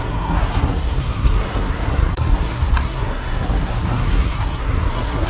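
Wind buffeting the microphone while cycling, with a faint distant siren slowly wailing up and down behind it, and a few light ticks.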